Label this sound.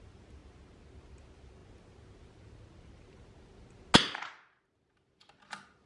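rifle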